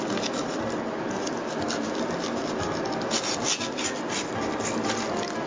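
A long knife blade scraping and rubbing along the bones and skin of a bluefin tuna collar as the fatty collar meat is cut free, with a cluster of sharper scrapes about three seconds in.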